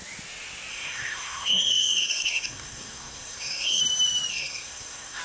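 Laysan albatrosses calling during their courtship dance: loud whistling calls that arch up and down in pitch about one and a half and three and a half seconds in. Softer falling whistles come before them, and a lower, rougher sky-call sounds near the end as both birds point their bills skyward.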